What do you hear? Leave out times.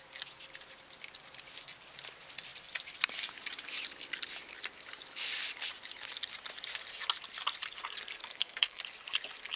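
Virginia opossums eating soft, wet food: a faint, dense run of quick wet chewing and smacking clicks.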